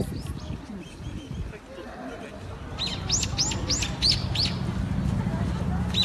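A small bird chirping: a quick run of about six high, sharp chirps, about three a second, starting about halfway through, over a faint low background murmur.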